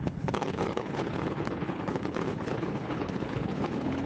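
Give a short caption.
Engines revving up and down again and again over a steady rumble.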